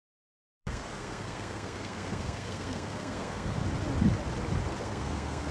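Flowing river water, a steady rushing hiss that starts suddenly about half a second in, with a soft low thump a few seconds later.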